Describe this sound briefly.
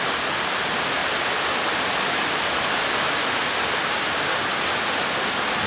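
Heavy tropical downpour, a steady loud rush of rain.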